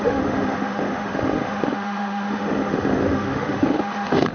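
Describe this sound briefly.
A knife being hand-sanded with sandpaper.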